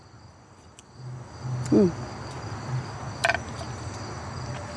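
Insects trilling steadily in the background while someone chews food close to the microphone, with a short hum of enjoyment about two seconds in.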